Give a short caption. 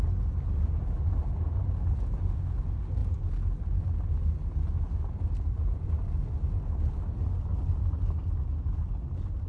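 Car driving along a gravel dirt road, heard from inside the cabin: a steady low rumble of tyres and engine.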